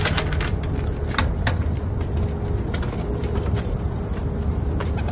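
Steady high-pitched insect chorus, with scattered light clicks and knocks as a pigeon is caught inside a wooden loft.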